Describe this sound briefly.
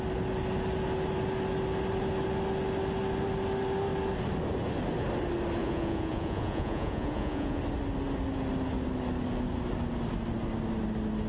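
Suzuki Hayabusa's 1300 cc inline-four at full throttle, heard onboard.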